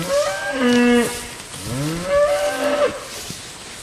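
Beef cows mooing twice, each moo rising in pitch and then held for about a second; the second comes about two seconds in.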